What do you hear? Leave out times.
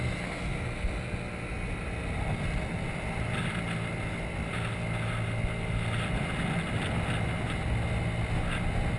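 Small motor scooter engine running while riding along a road, a steady drone whose pitch climbs a little as it speeds up.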